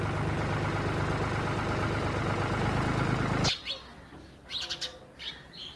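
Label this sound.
toy tractor motor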